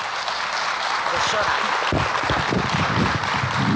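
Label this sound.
applause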